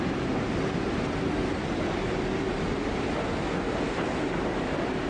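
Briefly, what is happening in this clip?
New York City Subway R62A train rolling along the station platform: a loud, steady rumble with wheel clatter and faint gliding tones.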